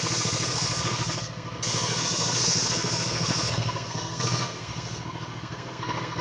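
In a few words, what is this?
spray gun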